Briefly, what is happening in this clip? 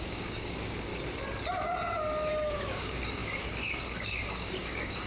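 Outdoor ambience of a dense, steady, high shrill chirring from insects.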